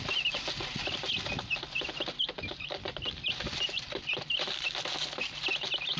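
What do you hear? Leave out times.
Flock of young broiler chicks peeping busily while pecking grain from a plastic feeder tray, with many quick taps of beaks on the tray.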